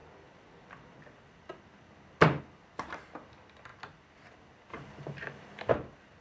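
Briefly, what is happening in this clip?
Metal cup hinges and their base plates being handled on a wooden panel: a scattering of sharp clicks and light knocks as the parts are set down and fitted.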